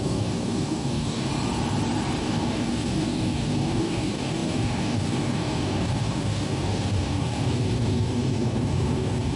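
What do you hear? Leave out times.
Pink noise played loud through a PA sound system as a test signal for tuning with a real-time analyser: a steady, full-range hiss, heaviest in the bass.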